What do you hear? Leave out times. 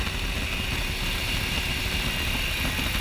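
Ultralight aircraft's engine and propeller running steadily in cruise flight, the pitch drifting slightly up and down, with heavy wind rush on the microphone.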